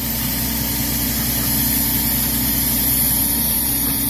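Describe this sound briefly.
Grapple truck's engine running steadily with a hydraulic hum as its grapple swings and lowers over the bridge ties.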